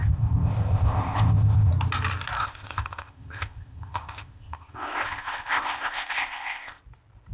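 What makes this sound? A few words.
pebbles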